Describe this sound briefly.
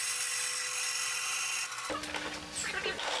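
Power saws cutting wood in several short edited stretches of steady, high-pitched cutting noise, one of them a table saw cutting a board.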